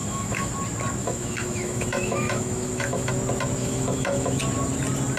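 Irregular small clicks and crackles of a person eating crispy fried Indian mackerel and rice by hand, fingers picking at the fish on a plate. A steady, high-pitched chirring of insects runs throughout.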